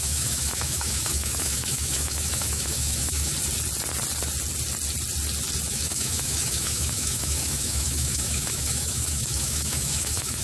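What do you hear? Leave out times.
Chopped onion frying in hot oil in a non-stick pan: a steady sizzle.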